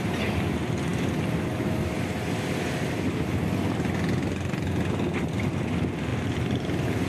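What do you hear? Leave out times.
Fishing boat's engine running steadily under way, a continuous low rumble.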